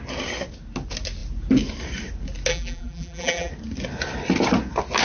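Stampin' Seal adhesive tape runner laying strips of adhesive along the edges of a cardstock panel: faint short rasps with scattered sharp clicks, a cluster of them near the end, among light paper handling.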